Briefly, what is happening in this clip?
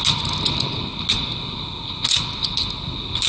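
UK 50p coins clinking against each other in a hand as they are shuffled through one by one: a dozen or so sharp chinks at irregular intervals.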